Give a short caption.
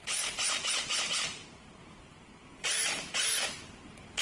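Makita DDF484 18V brushless cordless drill driver run in a series of short trigger blips, its motor and chuck spinning up with a high whine each time.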